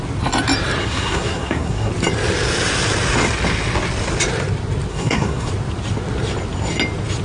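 Rusty steel U-bolts clinking and scraping against each other and a tube as they are handled and fitted over it: a handful of sharp metallic clinks, the loudest about five seconds in.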